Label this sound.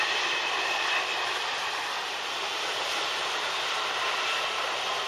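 freight train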